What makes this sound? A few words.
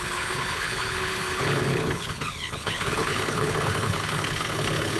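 drill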